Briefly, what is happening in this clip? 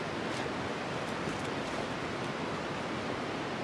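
Steady rush of flowing water, even and unbroken.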